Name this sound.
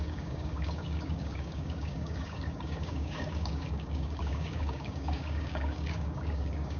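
water tap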